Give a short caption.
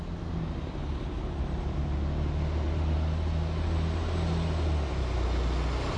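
Heavy diesel engines of dump trucks and an asphalt paver running, the engine note shifting in pitch now and then. Strong wind buffets the microphone throughout.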